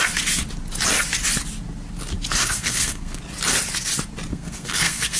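Paper pages of a thick CD lyrics booklet being flipped one after another, a short rustling swish about once a second.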